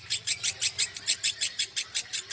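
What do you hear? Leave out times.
Fischer's lovebird chattering in the long unbroken 'konslet' ngekek style.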